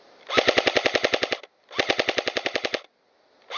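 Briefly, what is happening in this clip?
G&G L85AFV electric airsoft rifle firing on full auto in three bursts of rapid, evenly spaced shots, the last one shortest.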